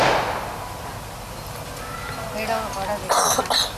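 A short breathy burst at the very start, then two loud, sharp coughs a little after three seconds in, with faint talk among the people standing around.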